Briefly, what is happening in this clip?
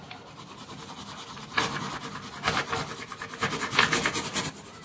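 Graphite pencil shading on paper.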